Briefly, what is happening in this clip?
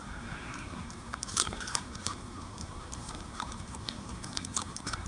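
West Highland white terrier puppy gnawing and crunching on a raw carrot: faint, irregular crunches and clicks.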